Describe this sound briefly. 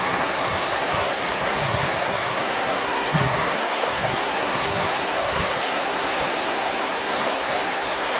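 River water rushing steadily over a shallow, stony riverbed.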